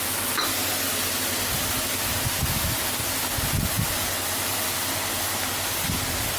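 Minced chicken sizzling steadily as it fries in a frying pan. There is a sharp click about half a second in and a few low thumps later on.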